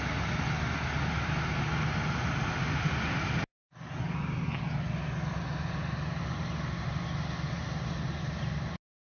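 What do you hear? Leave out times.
Fortschritt E-514 combine harvester's diesel engine running under load while harvesting, a steady drone.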